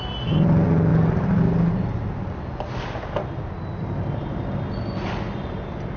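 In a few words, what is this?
vehicle engine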